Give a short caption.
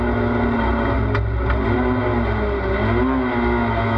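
Race car engine heard from inside the cockpit, running at steady high revs.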